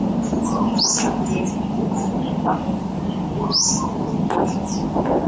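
A bird gives a short, high, falling chirp twice, about every two and a half seconds, over the faint scratch of a Tombow Fudenosuke hard-tip brush pen writing on paper.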